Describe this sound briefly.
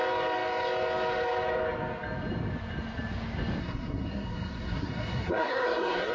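Locomotive air horn sounding a chord of several notes in five blasts: long, long, short, long, long, the grade-crossing signal. Underneath runs the steady rumble and clickety-clack of a moving train.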